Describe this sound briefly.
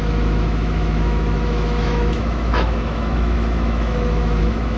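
Caterpillar 312B excavator's diesel engine running steadily, its pitch swelling and easing as the machine works under load.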